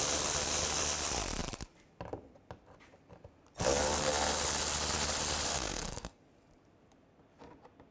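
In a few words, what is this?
electric ratchet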